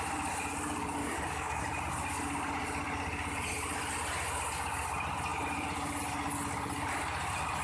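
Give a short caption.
Coconut-husk decorticator running under load: its single-cylinder diesel engine and spinning beater drum make a loud, steady mechanical din as husks are shredded into fibre.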